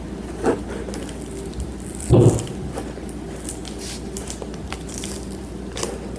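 Table knife scraping and cutting at a cardboard box to get it open, with faint scratches and crinkles of the packaging. One sudden loud thump comes about two seconds in.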